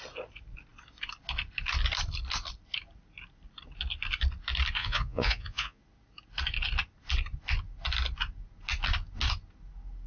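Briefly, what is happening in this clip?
Typing on a computer keyboard: quick runs of keystrokes separated by short pauses.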